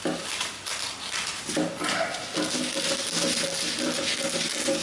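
Scissors cutting lengthwise through crepe paper: a run of crisp snips, about two to three a second.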